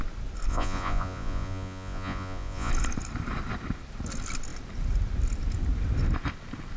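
A hooked largemouth bass splashing at the surface as it is reeled to the bank, with splashes around two and a half and four and a half seconds in. Under it runs a low wind rumble on the microphone, with a sharp handling knock about half a second in.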